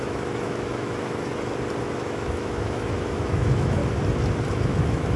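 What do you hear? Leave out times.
Heavy rain pouring steadily onto puddled ground.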